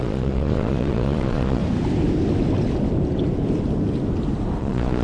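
Ocean surf washing over rocks, a steady rushing wash, with wind buffeting the microphone.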